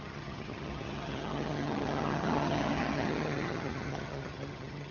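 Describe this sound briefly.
Steady mechanical hum of street traffic and engines.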